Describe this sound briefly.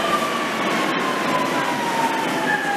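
Metrovalencia electric metro train pulling into an underground station and slowing, its whine falling steadily in pitch over the rumble of the wheels.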